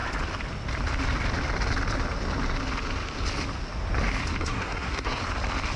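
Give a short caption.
Mountain bike running down a rough trail: tyres rolling over rock and gravel and the bike rattling steadily, with wind rush on the microphone.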